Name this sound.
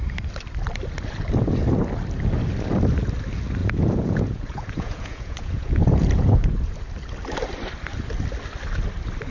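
wind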